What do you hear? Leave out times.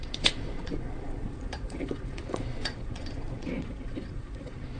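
Gates of a Yora 3018 plastic drag chain being pushed shut over cables, snapping closed: a handful of sharp clicks scattered among soft plastic handling noise.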